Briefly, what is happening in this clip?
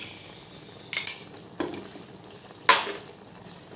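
Mushroom gravy with ground masala paste sizzling and bubbling in oil in a pan, a steady frying hiss. A spatula knocks against the pan a few times.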